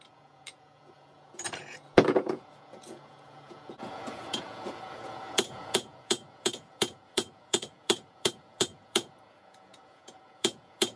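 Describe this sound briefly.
Hand hammer striking glowing hot steel held in tongs on an anvil, forging a hammer head.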